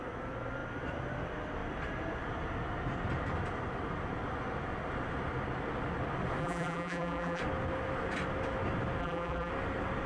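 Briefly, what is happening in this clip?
Tram running on its track, heard from inside the driver's cab.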